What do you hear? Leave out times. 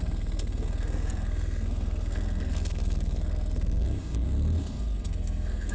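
Polaris RZR side-by-side's engine running steadily as it crawls over a rocky trail, heard from inside the open cab, with a few sharp clicks along the way.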